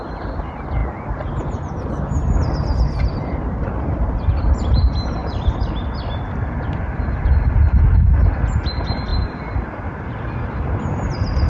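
Small songbirds singing short, high-pitched trilled phrases several times, one phrase near the end stepping down in pitch, over a steady low rumble that swells briefly just past the middle.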